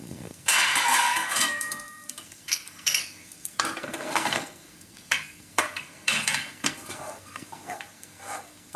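Spatula scraping and knocking against a kadai as dry-roasted gram flour is scraped out onto a steel plate, with a louder ringing metal clatter about half a second in.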